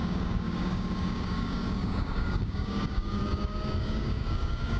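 Motorcycle engine running at highway speed under heavy wind rush, with a faint engine tone that climbs slowly in pitch.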